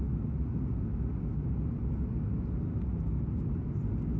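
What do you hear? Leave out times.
Steady low rumble of cabin noise aboard a Boeing 737 MAX-9 on final approach: airflow and engines heard from a window seat behind the wing, with the flaps extended.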